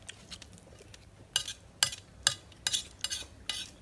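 Metal spoons clinking and scraping against bowls and a plate while people eat. Light scrapes at first, then sharp clinks about every half second from about one and a half seconds in.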